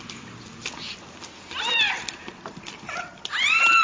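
Dog yelping in pain as a deer stomps it: a shorter high cry about two seconds in, then a longer, louder cry that rises and falls near the end.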